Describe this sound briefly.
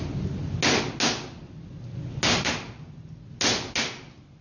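Wooden massage tools striking the heels in quick percussive blows: first in short groups of three or four.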